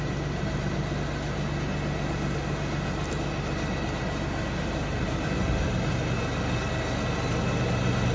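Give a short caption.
Compact diesel tractor's engine running steadily as the tractor drives slowly closer, growing gradually louder.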